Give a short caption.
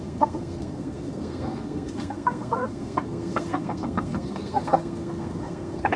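Backyard chickens clucking, with short calls scattered through over a low, steady background of held murmuring notes.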